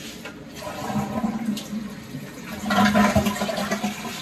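Toilet flushed by its tank lever: water rushes into the bowl and down the drain, building about a second in, loudest around three seconds in, then easing off near the end.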